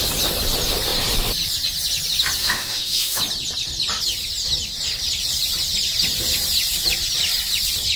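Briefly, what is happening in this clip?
A flock of ten-day-old desi chicks peeping continuously, a dense chorus of short, high, falling cheeps.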